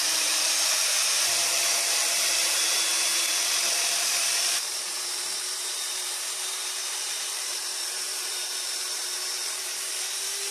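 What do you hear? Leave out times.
Electric hand mixer running steadily, its beaters whisking eggs and oil in a bowl to emulsify them into thick mayonnaise.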